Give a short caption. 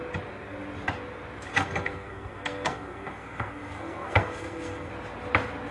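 Irregular light clicks and knocks of hardware being handled inside an open PC case.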